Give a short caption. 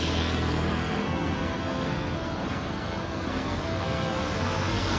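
Steady road traffic noise.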